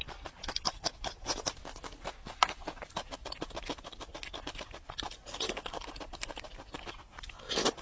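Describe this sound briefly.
Close-miked eating sounds: wet chewing and lip smacking on soft yellow peach halves and a green vegetable, full of irregular sharp clicks and pops.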